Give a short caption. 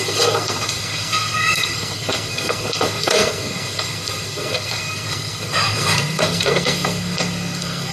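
Clicks and knocks of plastic parts being handled as a reset (overload protector) switch is fitted into a mixer grinder's plastic base plate.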